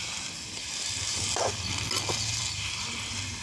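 Diced potato, carrot and cabbage frying in oil in a metal kadai with a faint steady sizzle, stirred with a metal spoon that scrapes and clinks against the pan three times.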